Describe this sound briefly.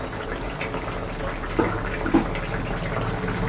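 Potato and paneer curry bubbling at a boil in an open pan, a steady bubbling with scattered small pops.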